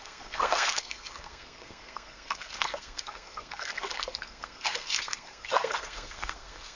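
Shallow stream water splashing and sloshing as a person wades through it and jabs a stick into it, in several uneven bursts, the loudest about half a second in and around four and a half to five and a half seconds in.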